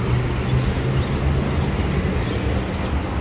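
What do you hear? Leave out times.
Road traffic beside a footpath: a steady low rumble.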